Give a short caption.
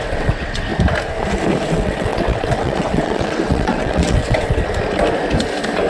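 Specialized Turbo Levo electric mountain bike ridden down a forest singletrack: tyres rolling over dirt and dry leaves and the bike rattling over bumps, with wind buffeting the microphone.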